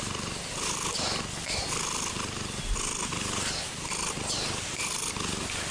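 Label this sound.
cat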